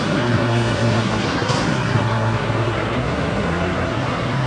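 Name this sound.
freeway traffic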